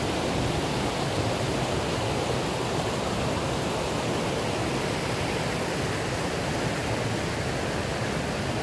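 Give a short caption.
Valley stream running steadily, an even rushing water noise.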